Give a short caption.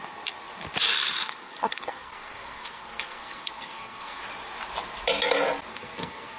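Ryobi cordless drill turning screws at an RV entry-door lock in about five short runs.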